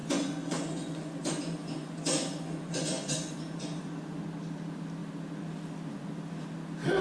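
Paper rustling and crackling as an envelope is opened and a ticket handled, several brief rustles over a steady low hum. Near the end a loud voice breaks in.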